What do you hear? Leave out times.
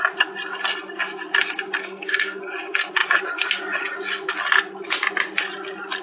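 Irregular light clicks, taps and scrapes from fingers handling and pressing on the plastic back casing of a Retekess V115 shortwave radio, over a steady low hum.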